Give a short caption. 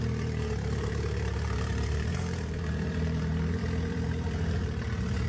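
Modified VW Jetta Mk4's engine idling steadily while the car creeps along. It is running rich and needs a tune, with an idle that almost sounds cammed.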